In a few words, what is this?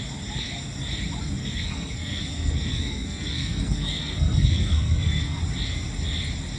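insects, thunder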